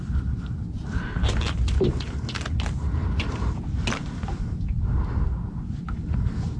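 Hand line being hauled in by hand over the side of a small boat: scattered light clicks, knocks and scrapes of hands and line, the loudest about two seconds in, over a steady low rumble.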